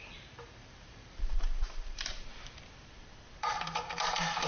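Handling and knocking as the metal clutch cover is fitted against the bell housing. About a second before the end, a Milwaukee cordless power driver runs in the cover bolt with a buzzing, rapidly pulsing motor sound lasting about a second.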